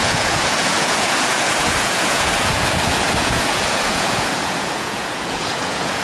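Low sea surf washing steadily onto a sandy beach, an even hiss of breaking water, with wind gusting on the microphone.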